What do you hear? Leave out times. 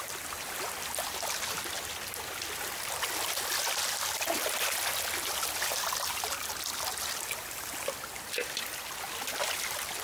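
Water poured in a thin trickle from a glass jug into a metal bucket already nearly full of water, splashing onto the water surface, over shallow water washing across shore stones.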